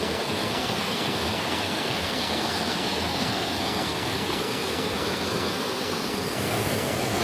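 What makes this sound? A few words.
river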